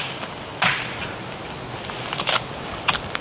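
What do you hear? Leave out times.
Hatchet chopping wood.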